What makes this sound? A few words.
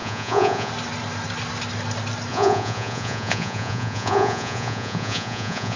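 dog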